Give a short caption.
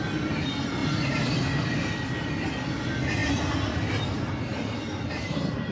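Double-stack intermodal well cars of a fast BNSF freight train rolling past: a steady, loud rumble of steel wheels on rail with a thin high wheel squeal and a few clicks.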